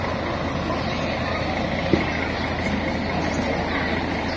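Hyundai Universe tour coach's diesel engine running steadily a short way up the road, with a brief knock about two seconds in.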